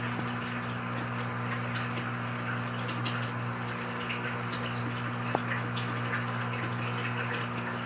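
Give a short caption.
Steady low hum with a faint hiss above it.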